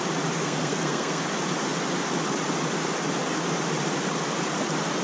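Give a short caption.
Water of a small stream rushing steadily over stones, a constant even rush of running water.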